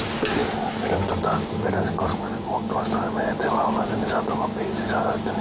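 Whispered speech: two men conferring quietly into each other's ears in Finnish.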